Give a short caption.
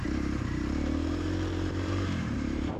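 Dirt bike engine being ridden hard, its pitch climbing and falling again and again as the throttle is opened and closed through the gears.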